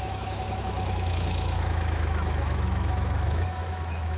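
Tractor diesel engine running under load, a steady low rumble as it pulls a loaded trailer up a loose dirt slope; the engine note lightens about three and a half seconds in.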